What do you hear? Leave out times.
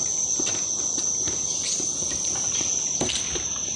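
Insects calling: one steady, high-pitched drone throughout.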